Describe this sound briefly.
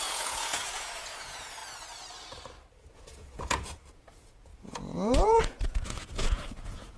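A corded electric power saw cutting a laminate floor plank.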